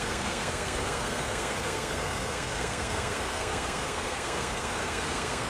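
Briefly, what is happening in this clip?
A steady, even hiss that does not change for the whole stretch, with no distinct events in it.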